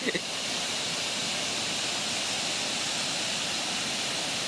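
Water pouring over a wide stone dam spillway: a loud, steady rush that does not change.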